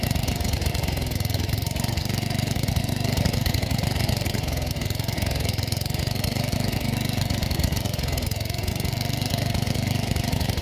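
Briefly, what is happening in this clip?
Garden tractor engine idling steadily.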